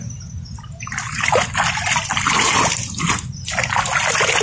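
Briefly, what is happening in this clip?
Water sloshing and splashing.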